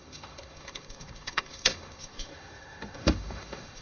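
Keys jangling in a run of light metallic clicks and chinks, with one heavier thump a little after three seconds.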